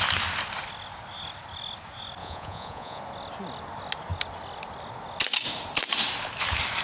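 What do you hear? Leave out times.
Shotguns firing at doves overhead.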